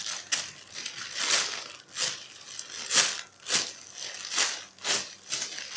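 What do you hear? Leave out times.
Clear plastic bag crinkling as a squishy toy is squeezed and turned inside it.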